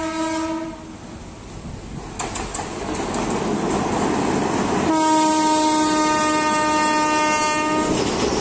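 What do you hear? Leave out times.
Philippine National Railways train sounding a single-note horn in repeated blasts.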